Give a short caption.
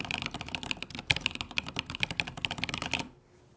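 Typing on a Standard Keys TWS split ergonomic mechanical keyboard with stock DD switches, MT3 keycaps and an integrated plate in a plastic case: a steady run of scratchy, pingy keystrokes.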